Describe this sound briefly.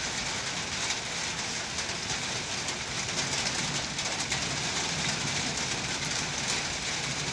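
Steady rain falling, with a passenger train's coaches rolling past on the tracks.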